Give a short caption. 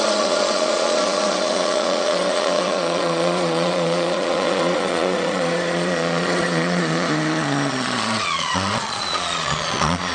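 A Dodge Ram pickup's turbocharged Cummins diesel run flat out pulling a sled.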